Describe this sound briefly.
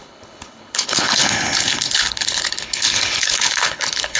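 Foil wrapper of a Pokémon booster pack crinkling as it is torn open by hand and the cards are pulled out.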